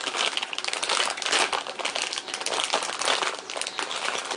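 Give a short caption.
Thin clear plastic packaging bag crinkling as it is handled.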